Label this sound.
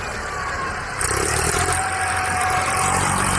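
vehicle engine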